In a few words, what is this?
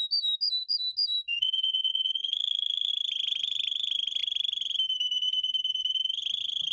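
canary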